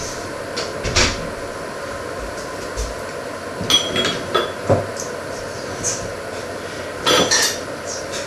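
Kitchenware clinking and clattering: a clink about half a second in, a short run of clinks with a brief metallic ring around the middle, and the loudest clatter near the end, over a steady faint hum.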